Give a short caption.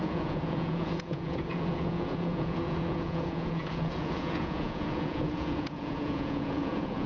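Scania K93CRB bus heard from inside the passenger saloon while under way: a steady diesel engine drone over road noise. The engine note shifts slightly.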